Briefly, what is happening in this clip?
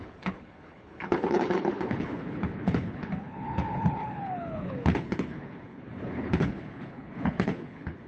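Aerial firework shells bursting.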